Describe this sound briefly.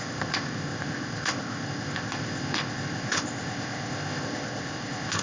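Computer mouse clicks: about eight short, sharp clicks, irregularly spaced and some in quick pairs, over a faint steady hum.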